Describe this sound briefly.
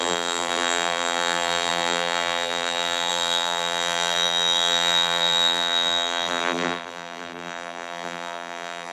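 SunRail commuter train running past.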